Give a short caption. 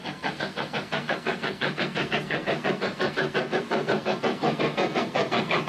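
Narrow-gauge steam locomotive working in with a train, its exhaust beating rapidly and evenly with steam hiss.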